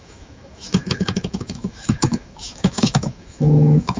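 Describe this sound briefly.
Typing on a computer keyboard.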